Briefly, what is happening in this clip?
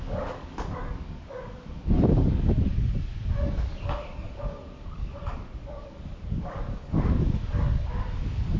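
Wind buffeting the microphone in gusts.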